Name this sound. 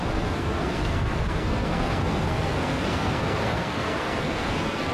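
ocean waves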